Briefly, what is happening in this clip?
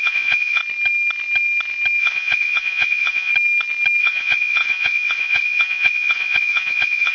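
NOAA 19 weather satellite's APT image signal received on a software-defined radio.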